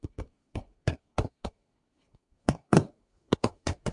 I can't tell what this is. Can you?
Sound effects > Objects / House appliances
banging on my keyboard smash
bang, keyboard, smash